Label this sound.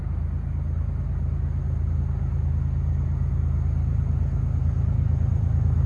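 diesel locomotive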